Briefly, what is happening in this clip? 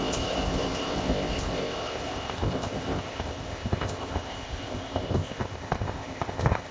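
A diesel-hauled test train runs through the station past the platform.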